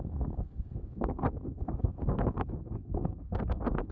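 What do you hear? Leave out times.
Strong wind buffeting a phone's microphone.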